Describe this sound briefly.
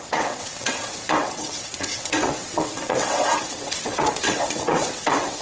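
Sliced onions and shallots sautéing in oil in a pan, sizzling. A spatula scrapes and knocks against the pan again and again as they are stirred.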